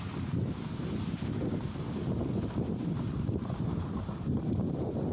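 Wind buffeting the phone's microphone, a loud, uneven low rumble.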